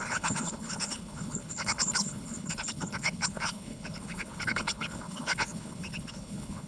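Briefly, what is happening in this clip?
Well-grown blue tit nestlings in a nest box, rustling and scratching about on the nest material in irregular bouts of raspy sound. A steady low hum runs underneath.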